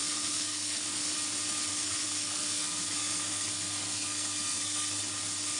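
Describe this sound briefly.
Myford ML7 lathe running steadily with a constant hum.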